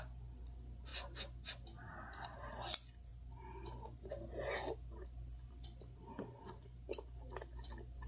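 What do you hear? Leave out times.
Close-up eating sounds: chewing and slurping of cup-ramen noodles.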